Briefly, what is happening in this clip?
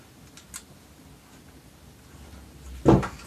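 Handling noise from a power-supply circuit board and its plastic enclosure: scattered light clicks and knocks.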